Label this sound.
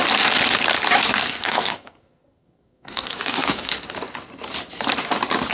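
gift wrap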